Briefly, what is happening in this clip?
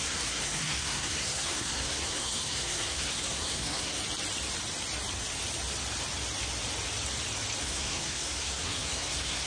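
Heavy rain falling steadily, a dense unbroken hiss of drops, with water pouring off a roof edge and splashing down.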